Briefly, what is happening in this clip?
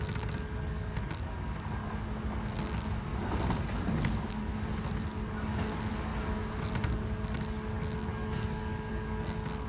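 Running sound of a JR West 117 series electric train at speed, heard from inside the car: a steady rumble of wheels on rail with scattered clicks.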